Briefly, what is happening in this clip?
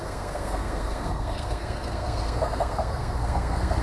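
Class 47 diesel locomotive 47739, with its Sulzer twelve-cylinder engine, approaching and passing.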